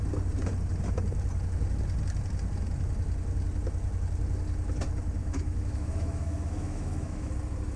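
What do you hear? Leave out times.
Can-Am Defender HD10 side-by-side's V-twin engine running while driving on a trail.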